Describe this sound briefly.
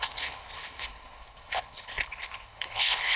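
A sheet of card stock being folded along its score lines and handled: rustling, sliding paper swishes and crackling creases, with a few sharp clicks.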